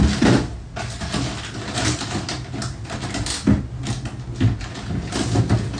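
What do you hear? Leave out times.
Irregular clatter and knocks of kitchen things being handled.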